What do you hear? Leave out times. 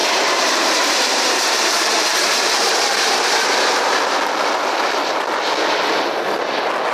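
Boeing 777 twin-engine jet at takeoff power climbing out directly overhead.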